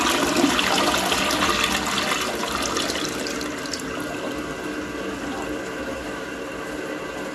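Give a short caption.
A 1960 American Standard Cadet toilet with a tilt flush valve flushing.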